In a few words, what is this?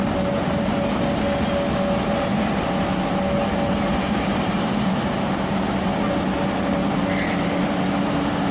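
diesel locomotive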